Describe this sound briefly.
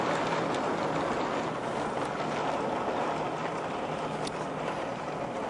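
Storm wind and a heavy downpour heard from indoors behind a window, a steady rushing noise with a few faint taps of rain on the glass.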